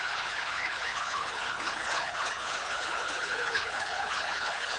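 An audience laughing together, the laughter holding at a steady level.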